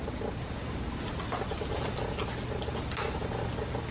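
Small cardboard product packaging being handled and opened: light scattered clicks and taps, with one sharper click about three seconds in, over a steady low room hum.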